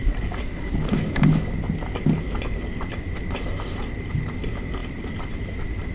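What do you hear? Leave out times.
Close-miked chewing and wet mouth sounds of a person eating mutton liver curry with rice by hand.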